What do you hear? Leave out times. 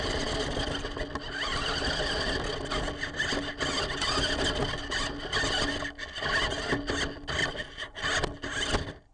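Small RC crawler's electric motor and gearbox whining steadily under drive, picked up close through the chassis.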